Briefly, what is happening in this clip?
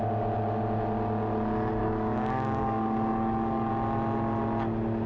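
Can-Am Ryker three-wheeler's engine running steadily at cruising speed, heard from the rider's seat, with a steady hum over road and wind noise.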